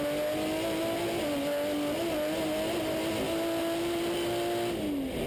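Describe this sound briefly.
Chevrolet Caravan drag car's engine heard from inside the cockpit.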